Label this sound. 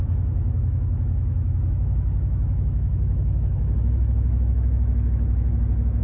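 car engine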